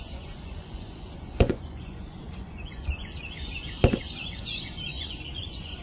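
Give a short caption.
Light plastic knocks as toy pomegranates are lifted from a miniature tractor trolley and dropped onto the ground one at a time, about a dozen at irregular intervals. Faint bird chirps sound in the background.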